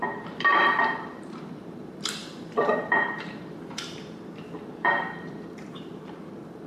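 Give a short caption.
Eating utensils clinking against a ceramic dish, seven or eight separate clinks, each ringing briefly.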